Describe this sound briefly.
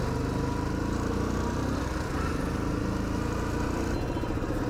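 Royal Enfield Standard 350's single-cylinder engine running under way through city traffic.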